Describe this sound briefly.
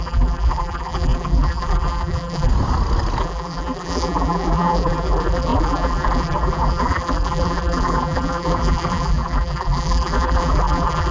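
Mountain bike riding down dry, rocky dirt singletrack: continuous tyre and trail noise, with wind rumbling on the camera microphone.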